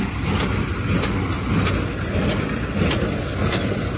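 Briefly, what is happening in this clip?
Tractor engine running steadily as it pulls a square baler picking up straw, with the clatter of the baler's pickup and working parts.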